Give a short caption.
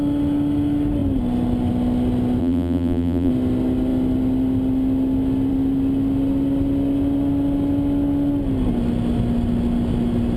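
Honda S2000's four-cylinder engine running hard at high revs, heard from inside the cabin over road and wind noise.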